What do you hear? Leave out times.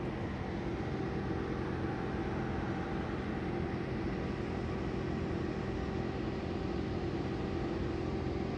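Soméca SOM 40 tractor engine running steadily after standing a year without being started, with a gas torch flame heating its air intake.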